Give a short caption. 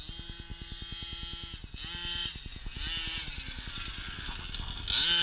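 The 26cc two-stroke gas engine of a Losi 5ive-T RC truck running and revving in repeated bursts, rising, holding and falling in pitch.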